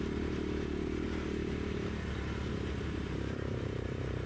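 Single-cylinder engine of a CFMoto 450S ATV running while riding, its note changing about two seconds in.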